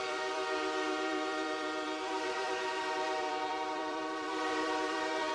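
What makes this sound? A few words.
goal horn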